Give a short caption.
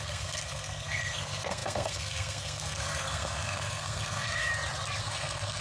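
A pot of chopped squash in masala sizzling faintly as it cooks on low heat.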